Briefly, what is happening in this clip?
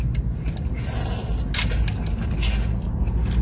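Close-up eating sounds: a run of crisp clicks and crunches as corn on the cob is bitten and chewed, over a steady low hum.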